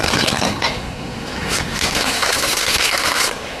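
A deck of tarot cards being shuffled by hand, in two spells of rapid clicking. The first spell fills the opening second and ends in a sharp snap. The second runs from about two to three and a half seconds in.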